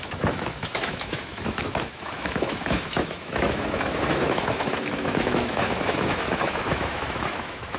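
A large tree coming down through the forest: a dense run of wood cracking and branches snapping, building to its thickest about halfway through and thinning out near the end.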